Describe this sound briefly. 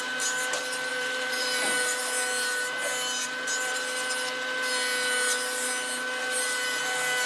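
Jointer running, its spinning cutterhead planing the edge of a wooden slab fed by hand along the fence: a steady motor whine with the hiss of cutting.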